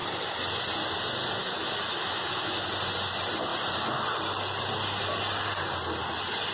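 Bitter gourd thokku sizzling in oil in a pan, a steady hiss, with a few light spatula scrapes and taps as it is stirred from about three and a half seconds in.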